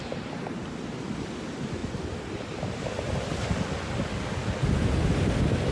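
Surf washing onto the beach, with wind buffeting the phone's microphone; the gusts get louder near the end.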